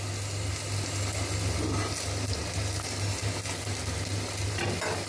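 Hot oil sizzling steadily around stuffed bitter gourds deep-frying in a kadai, with scattered small crackling pops.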